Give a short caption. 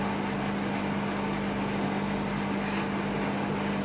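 Steady electrical machine hum with a constant hiss behind it, typical of room equipment running.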